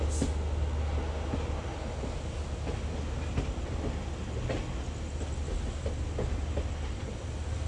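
Yercaud Express passenger train running, heard from inside a coach: a steady rumble of the moving train with irregular clacks of the wheels over rail joints and points.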